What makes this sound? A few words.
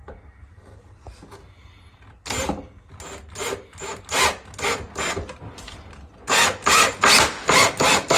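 cordless drill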